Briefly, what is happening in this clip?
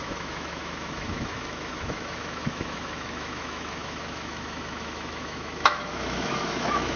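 Linde H80D-01 forklift's diesel engine running at high revs.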